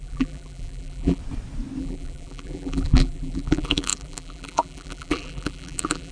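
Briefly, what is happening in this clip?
Irregular knocks and rustles from an underwater camera moving through the water.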